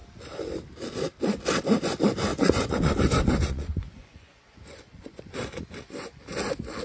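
Wet laundry being wrung out by hand: a rhythmic run of rubbing and squeezing strokes on wet fabric, loudest in the first half, with a short break about four and a half seconds in.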